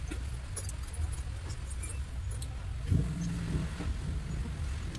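Small metal clinks and taps as engine parts and tools are handled, over a steady low rumble, with one slightly louder knock a little past halfway.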